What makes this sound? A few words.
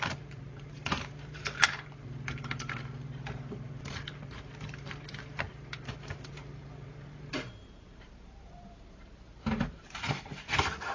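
knife chopping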